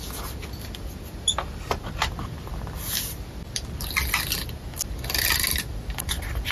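Scattered small clicks and taps with a few short rustles as paper stickers and a metal clip are handled on an open journal page.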